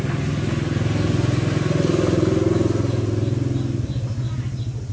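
A passing motor vehicle's engine running, growing louder to a peak about halfway through and fading away near the end.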